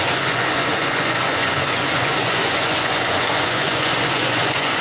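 Chopped onions frying in hot oil in a pan: a steady, even sizzle.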